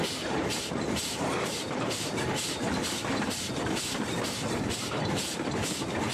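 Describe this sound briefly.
Steady running noise of a narrow-gauge train hauled by a TU2 diesel locomotive, with wheels clattering over the rails.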